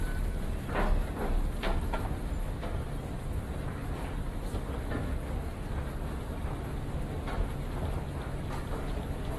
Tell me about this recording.
walking into the MRT station, Sony PCM D50 + Soundman OKM II